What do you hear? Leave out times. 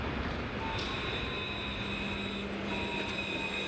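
Alstom Citadis C1 class low-floor trams running on street track: a quieter stretch with thin high tones.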